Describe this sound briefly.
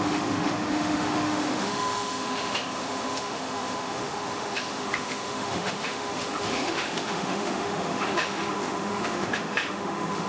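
Restaurant kitchen at work: steaks sizzling on a char-grill, metal tongs clicking against the grill grates and meat, and plates and dishes clinking, all over a steady hum of kitchen equipment.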